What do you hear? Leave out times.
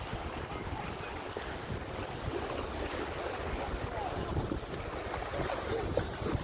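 Small surf washing over a flat sandy shore, with wind buffeting the phone's microphone in a steady low rumble.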